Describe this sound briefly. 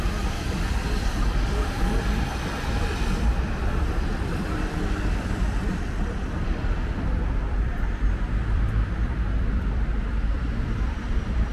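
City street ambience: a steady rumble of road traffic.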